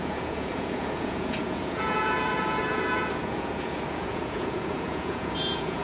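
Potato pakoras deep-frying in a large kadai of hot oil, a steady sizzle under street noise. A vehicle horn sounds for just over a second about two seconds in, and again briefly near the end.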